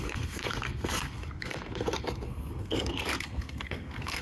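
Small clear plastic bag crinkling and rustling in the hands as a black foam microphone windscreen is taken out of it, in faint, irregular crackles.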